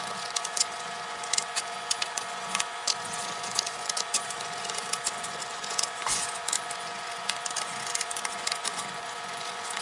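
A small Phillips screwdriver turning out the bottom-cover screws of an HP Pavilion 17 laptop, then the loose screws being picked up: scattered light clicks and taps. A steady faint whine of several tones runs underneath.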